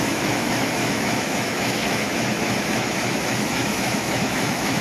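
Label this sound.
bag making machine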